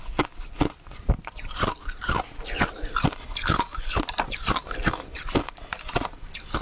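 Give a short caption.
Close-miked chewing of thin ice.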